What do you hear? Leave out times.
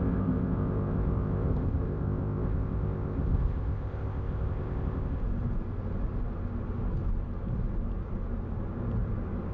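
Steady low rumble of a car's tyres and engine, heard from inside the cabin while cruising on a highway.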